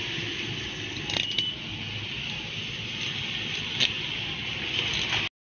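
Sharp metallic clicks and snips from a hand RJ45 crimping tool cutting network cable and being handled: a quick cluster about a second in, then single clicks spread through the rest, over steady background hiss.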